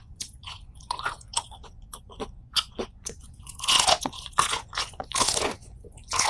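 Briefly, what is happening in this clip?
Close-up chewing of crisp battered deep-fried anchovies, eaten whole with the bones: dense, irregular crunching.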